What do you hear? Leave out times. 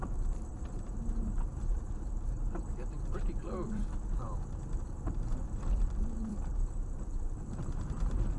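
Car cabin noise while driving slowly on a gravel road: a steady low rumble of engine and tyres, with faint bits of voice.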